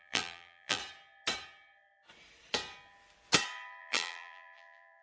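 A hammer striking a deep socket set on a U-joint bearing cap in a driveshaft slip yoke clamped in a bench vise: seven ringing metallic clangs, four in quick succession, a short pause, then three more, the last ringing on for about two seconds. The blows are driving the U-joint cap out through the yoke.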